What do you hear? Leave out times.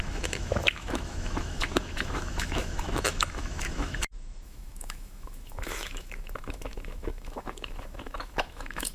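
Close-miked eating: bites, slurps and chewing of a jelly cylinder packed with small colourful pieces.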